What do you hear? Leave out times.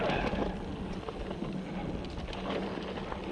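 Hardtail mountain bike ridden down dry dirt singletrack.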